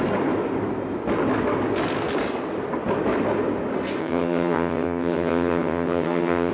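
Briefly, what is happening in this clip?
Distant fireworks salute.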